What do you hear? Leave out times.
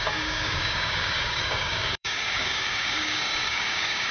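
Narrow-gauge steam locomotive hissing steady, loud steam from its open cylinder cocks as it works slowly.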